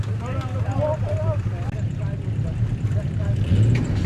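A steady low engine drone under indistinct voices; near the end the sound swells as the Land Rover Defender 110's 200Tdi four-cylinder turbo-diesel, stalled after wading and suspected of having swallowed water, is cranked and starts up.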